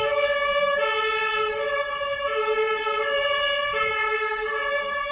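German two-tone emergency siren (Martinshorn) on a red-and-white fire-brigade ambulance, switching evenly back and forth between a lower and a higher note about every two thirds of a second.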